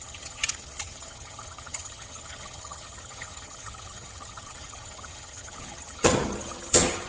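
Tomato meat sauce simmering in a pot on a gas stove, a steady bubbling hiss. A couple of faint clicks come early, and two short, louder knocks come close together about six seconds in.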